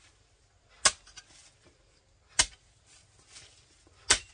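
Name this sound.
hand tool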